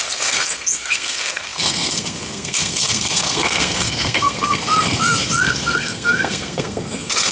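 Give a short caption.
Squirrel monkeys scampering through dry leaf litter and branches: scattered rustling, pattering and small snaps.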